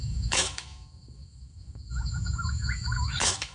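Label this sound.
air rifle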